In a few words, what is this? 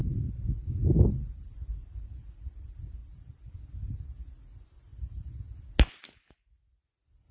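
rifle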